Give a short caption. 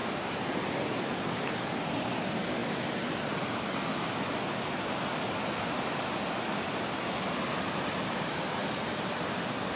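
Rushing whitewater of river rapids: a loud, steady roar of churning water over rocks.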